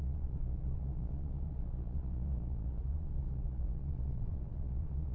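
Steady low road and engine rumble inside a moving vehicle's cabin.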